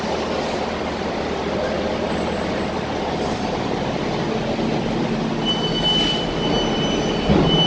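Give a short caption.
2000 Ace passenger lift travelling to the landing after being called, heard through its closed doors: a steady low machinery hum.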